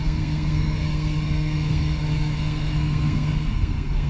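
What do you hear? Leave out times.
Racing go-kart engine running hard, heard from on board.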